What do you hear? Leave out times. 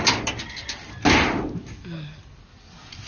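A fingertip rubbing and scraping across ash-covered rusty corrugated metal roofing.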